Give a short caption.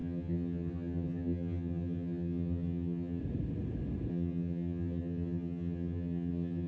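Steady roar of a jet airliner's engines and airflow heard from inside the passenger cabin in flight, a deep even rumble with a faint steady whine above it.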